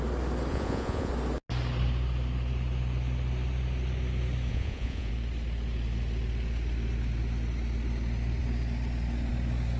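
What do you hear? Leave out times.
Wheat threshing machine running steadily with a low engine drone.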